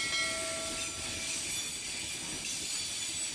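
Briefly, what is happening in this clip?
Loaded coal gondola wagons of a freight train rolling past: steel wheels screeching in high, shifting tones over a steady rumble.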